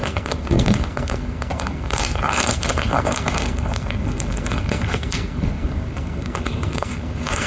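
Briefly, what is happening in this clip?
Small plastic seasoning sachet crinkling as it is handled and snipped open with kitchen scissors: quiet, scattered crinkles and clicks.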